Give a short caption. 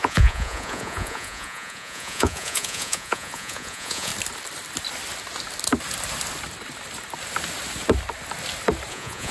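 A long dead tree pole dragged through dry fallen branches and brush: twigs and branches crack and snap at irregular moments, with scraping and rustling in between.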